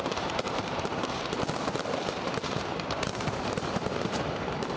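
Fireworks and firecrackers going off in a dense, continuous crackle of rapid pops.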